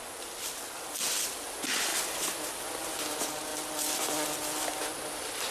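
A flying insect buzzing close by with a steady hum for a few seconds, preceded by two sharp clicks about a second apart, with light rustling and ticking around it.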